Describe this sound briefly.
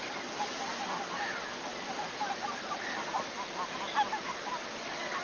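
A flock of geese calling.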